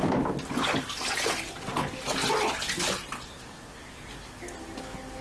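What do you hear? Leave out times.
Dishes washed by hand in a sink of soapy water.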